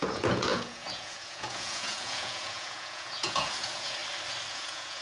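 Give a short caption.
Fresh peas, pods and all, sizzling as they go into a hot pot of tomato paste frying in oil.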